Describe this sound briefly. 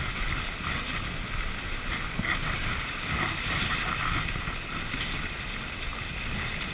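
Dog sled runners sliding over packed snow in a steady hiss as a small dog team pulls the sled along at a run.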